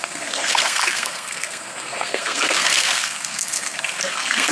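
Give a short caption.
Wire-mesh crab trap hauled out of the water onto a plastic kayak.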